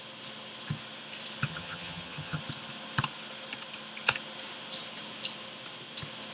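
Typing on a computer keyboard: an uneven run of short key clicks, several a second.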